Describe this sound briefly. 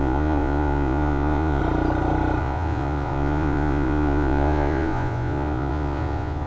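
2020 Royal Enfield Himalayan's 411 cc single-cylinder engine running steadily under way on a rough trail, heard from the rider's helmet microphone.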